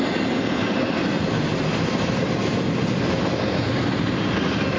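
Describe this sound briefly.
Double-stack intermodal container cars rolling past at speed: a steady rumble and clatter of steel wheels on rail, with a steady hum running through it.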